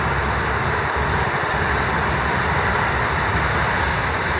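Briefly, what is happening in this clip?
Outdoor wind noise: a low, uneven rumble of wind on the microphone over a steady hiss.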